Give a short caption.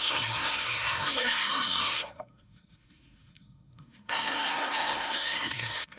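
Small high-speed rotary tool cutting through cow horn in two runs, its pitch wavering and sagging under load in the first.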